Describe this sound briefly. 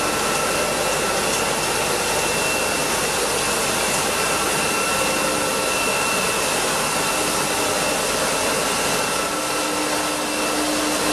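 Scarab Merlin XP truck-mounted vacuum road sweeper at work: its suction fan and sweeping gear give a loud, steady rushing roar.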